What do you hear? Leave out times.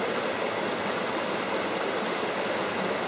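A small rocky mountain stream running and splashing over stones, a steady rush of water that steps louder or softer several times.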